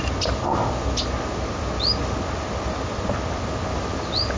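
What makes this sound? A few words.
bird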